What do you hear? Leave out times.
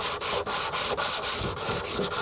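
Steel scissor blade being sharpened on a wet whetstone.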